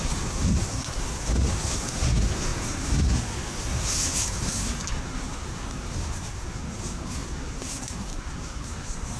Pasiliai, Lithuania, breathing of european bison
the biggest wild animal in Europe: european bison. the beast is sniffing my microphones
Panevėžio apskritis, Lietuva, 14 March 2020, 13:15